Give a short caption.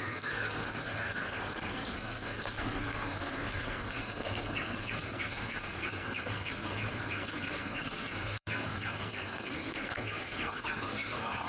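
Forest ambience.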